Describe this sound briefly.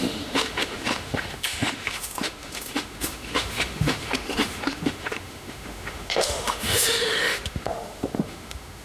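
Close-up chewing and mouth sounds of a man eating rice and pork curry with his hand, biting into a raw green chilli: a steady run of small wet smacks and clicks.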